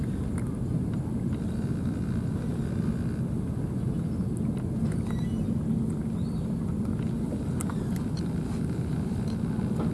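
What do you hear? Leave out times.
Steady low engine hum and rumble that holds one pitch throughout, with a few faint scattered clicks.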